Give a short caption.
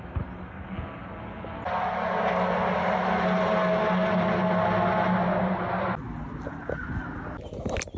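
Distant car engines running on the Silverstone motor-racing circuit.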